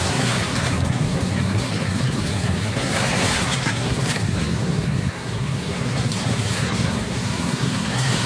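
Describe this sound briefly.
Fishing trawler's inboard diesel engine running steadily as the boat passes close by: a low, even hum.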